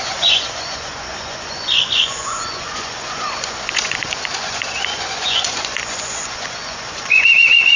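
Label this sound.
whistle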